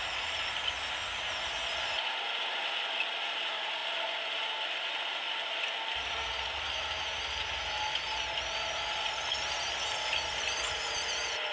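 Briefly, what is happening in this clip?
Plastic toy tractor and its cultivator tines dragging and rolling over loose gravel and wood chips.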